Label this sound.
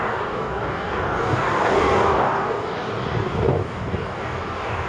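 earthmoving machinery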